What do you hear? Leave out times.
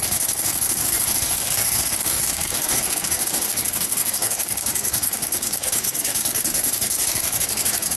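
Small Kubota SHA single-cylinder stationary engine running steadily at idle, firing in a quick, even beat.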